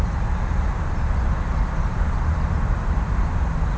Ponton des Chantiers, Nantes, France - Calm on the edge of The Loire with urban sounds on background
Pays de la Loire, France métropolitaine, France, 27 March 2021